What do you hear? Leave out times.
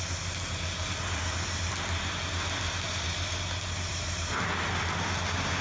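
CO2 gas-shielded arc welding on a steel ship hull.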